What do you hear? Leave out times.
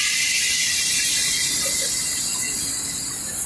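Air compressor and air system of a CFR Class 40 (Ea) electric locomotive running down.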